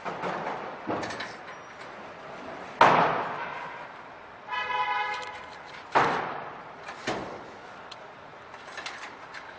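Metal knocks and clanks from an electric motor being handled and fitted against a steel machine frame, loudest about three seconds in. A brief horn toot sounds about four and a half seconds in.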